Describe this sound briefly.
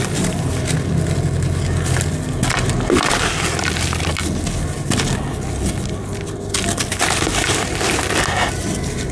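Dry red dirt lumps crumbling in the hands: irregular crunchy cracks, with loose grit pattering into a basin of muddy water.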